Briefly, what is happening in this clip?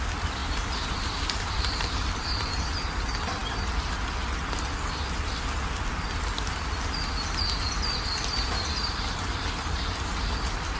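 Hens pecking scattered grain off packed dirt, with grain pattering down by hand, over a steady hiss and low rumble.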